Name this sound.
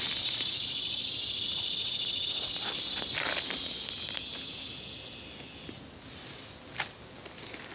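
insects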